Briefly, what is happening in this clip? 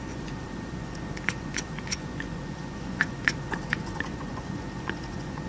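Domestic cat chattering: a dozen or so short, sharp clicking chirps from its vibrating jaws, coming in loose clusters. It is the sound a cat makes when fixed on a bird or prey it can see but can't reach, a sign of intense excitement or frustration.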